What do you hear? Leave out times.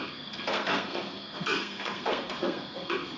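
Irregular handling noises.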